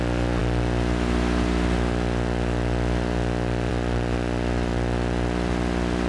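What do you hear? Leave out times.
Electric motor and geartrain of an Axial Scorpion RC crawler driving, heard from its onboard camera over a steady electrical buzz.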